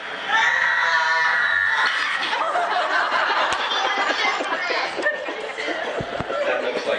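A small child's voice from the played video clip, then an audience laughing together from about two seconds in.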